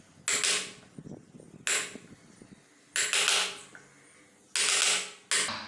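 Wood chisel pushed by hand, paring wood out of a strike-plate recess in a door jamb: five short scraping strokes, roughly a second apart.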